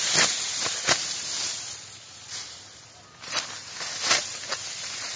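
Hand sickle cutting through dry, ripe wheat stalks: a series of short, crisp cuts and rustles roughly every half second, with a lull of about a second a little past the middle.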